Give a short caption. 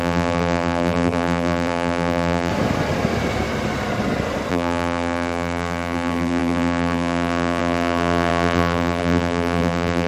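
BMW R1200GS Adventure's flat-twin boxer engine running on the move, its pitch rising and falling with the throttle.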